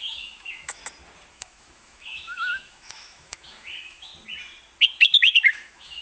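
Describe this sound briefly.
Red-whiskered bulbul singing: short chirped notes throughout.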